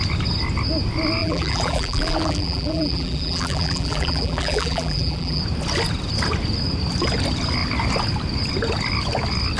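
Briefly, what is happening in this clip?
Frogs croaking in short repeated series, over a steady high-pitched pulsing trill and scattered light clicks.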